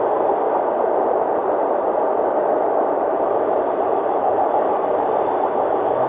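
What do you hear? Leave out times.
Long freight train rolling by, a steady, even rumble of its cars on the rails.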